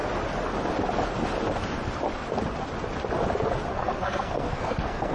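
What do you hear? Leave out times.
Muddy river water churning and splashing around a 4x4's tyres as it drives through a shallow, stony river crossing, with irregular splashes and knocks throughout. Wind buffets the outside-mounted camera's microphone.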